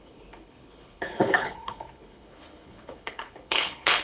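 Small metal hand tools clinking and clattering: a cluster of sharp, briefly ringing clinks about one and a half seconds in, then two louder clatters near the end.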